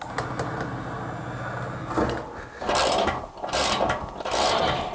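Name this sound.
zip tie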